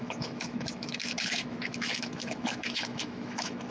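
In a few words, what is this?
plastic bag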